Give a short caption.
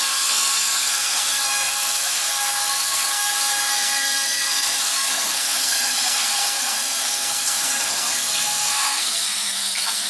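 Wood-Mizer LT15 portable band sawmill running on its electric motor, the band blade sawing lengthwise through a squared timber with a steady whine and hiss.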